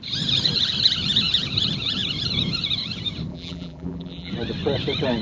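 Fly reel's drag buzzing as a hooked bonefish pulls line off, a high wavering whir that starts under half a second in and stops about three and a half seconds in.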